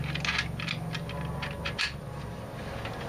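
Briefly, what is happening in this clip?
Clicks and light clatter of small aluminium machine parts and a screwdriver being handled during assembly of a mini milling machine kit, with a helicopter flying over in the background.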